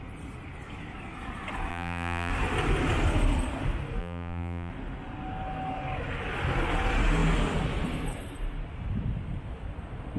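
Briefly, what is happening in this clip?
Street traffic: two vehicles pass close by.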